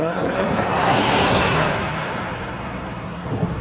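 A car going past on the street, its noise swelling to its loudest about one and a half seconds in and then easing off, over a low steady hum, with a brief voice near the start.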